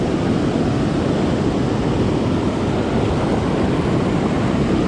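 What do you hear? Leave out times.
Water rushing steadily over a dam spillway and through shallow rocky rapids, a loud unbroken wash of white water.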